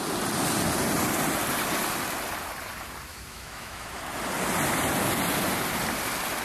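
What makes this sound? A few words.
waves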